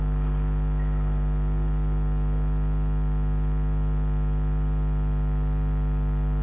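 Loud, steady electrical mains hum on a sound system: a low buzz with a ladder of evenly spaced overtones, unchanging throughout.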